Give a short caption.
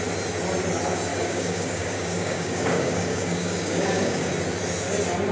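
An engine running steadily in the background, a constant low hum.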